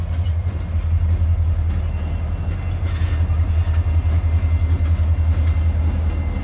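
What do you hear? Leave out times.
Two CSX EMD SD40-3 diesel-electric locomotives rolling slowly past at close range, their 16-cylinder two-stroke diesels running with a steady low rumble.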